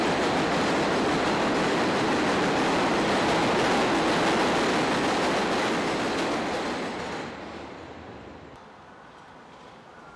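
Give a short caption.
An elevated 7 subway train passing on the steel el structure, heard from the street directly beneath.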